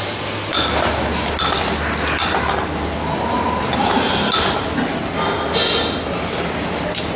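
Scattered sharp clinks and clatters, a dozen or so, over a steady low hum in an airliner cabin during boarding, with faint voices in the background.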